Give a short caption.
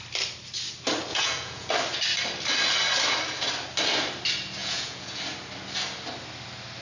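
Ceramic tiles and a manual rail tile cutter clacking and knocking as tiles are handled and set on the cutter.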